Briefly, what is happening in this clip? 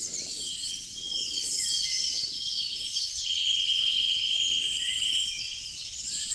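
Several songbirds singing at once, their phrases overlapping.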